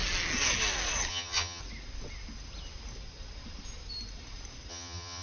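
Baitcasting reel's spool whirring and slowing down in pitch as line pays out on a cast, then one sharp click about one and a half seconds in. Faint bird chirps in the background.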